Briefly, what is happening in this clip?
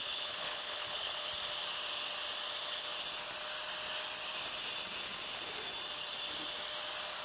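Handheld angle grinder cutting brick.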